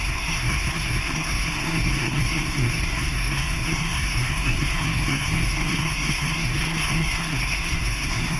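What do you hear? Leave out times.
Motorcycle cruising at highway speed: a steady engine drone under constant wind and road rush.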